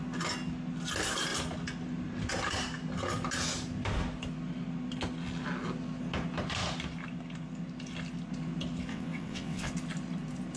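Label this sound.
kitchen utensils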